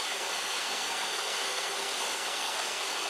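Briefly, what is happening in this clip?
Jobsite table saw running as it rips thin strips of wood along the fence.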